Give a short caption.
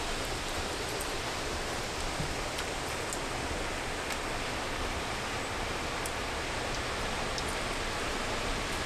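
Steady rushing noise with a rumbling, fluttering low end, with a few faint short clicks.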